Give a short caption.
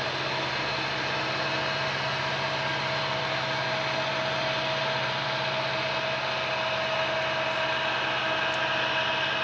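Distant Norfolk Southern diesel-electric locomotives working hard upgrade with a heavy coal train.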